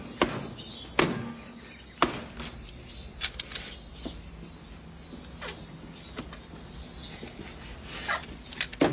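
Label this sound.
electric motor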